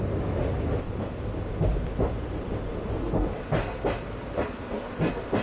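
Railway carriage noise inside a sleeper coach: a steady low rumble, with a run of sharp clacks and knocks starting about two seconds in.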